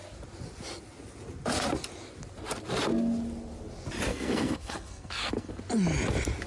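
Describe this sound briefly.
Snow shovel being pushed and scraped along the ground and scooping snow, in irregular strokes.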